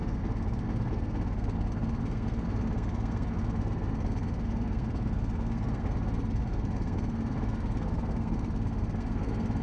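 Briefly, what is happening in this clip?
Universal U650 tractor's four-cylinder diesel engine idling steadily, heard from inside the cab.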